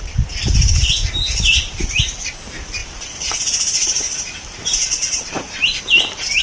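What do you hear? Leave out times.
Wild birds chirping and calling over a quiet outdoor background.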